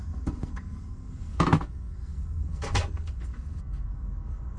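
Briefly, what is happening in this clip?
A heavy wooden overhead kitchen cabinet being handled and worked into position, with scattered knocks and bumps.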